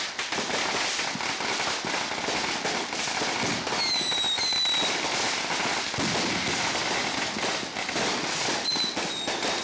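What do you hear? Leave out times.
Dense, continuous barrage of firecrackers and fireworks going off from many points at once, a non-stop rattle of sharp cracks and pops.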